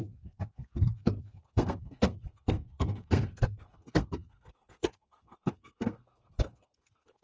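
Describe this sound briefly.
Firewood being tossed by hand into a dump trailer: a long irregular run of separate wooden knocks and thuds.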